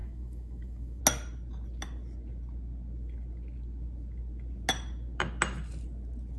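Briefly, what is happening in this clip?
A metal spoon clinking against dishware in a few short, sharp, ringing clinks.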